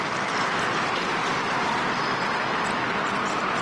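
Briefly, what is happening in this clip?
Moscow trams running on street track: a steady rolling rumble of wheels on rail, with repeated clicks and rattles over the rail joints.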